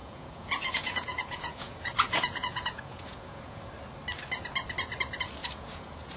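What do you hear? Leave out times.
Australian Terrier puppies at play: four runs of rapid, short, high squeaks, with pauses between them.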